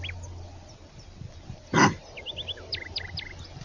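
A trapped paca (gibnut) gives one short, harsh grunt about halfway through. Faint bird chirps sound in the background.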